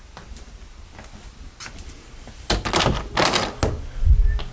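A door being opened and shut: after a quiet start, a quick run of sharp clattering knocks about three seconds in, then a dull low thud near the end.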